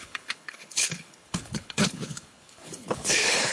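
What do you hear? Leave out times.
Sharp metallic clicks and clinks of a steel bolt and nut being handled and fitted into the cleat of a snow groomer's steel track.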